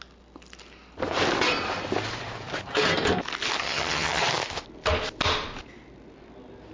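Plastic wrap being torn and pulled off a foam tray of raw chuck roast, a loud noisy spell starting about a second in, followed by two short sharp clicks.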